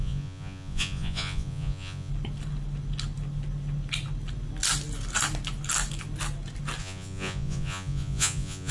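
Close-up chewing and crunching of potato chips: sharp, crisp crunches, sparse at first, then coming thick and loudest from about four and a half seconds in, over a low steady hum.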